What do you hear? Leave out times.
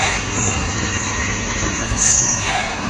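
Tormach CNC lathe peck-drilling a 9 mm hole deep into the spinning bar with a gang-tooled drill, flooded with coolant. The machine runs steadily under a spraying hiss and a whine.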